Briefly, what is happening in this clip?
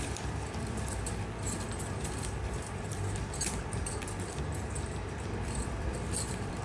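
Strands of plastic basket-weaving wire rustling and ticking against each other as they are pulled through and knotted by hand, with many light scattered clicks.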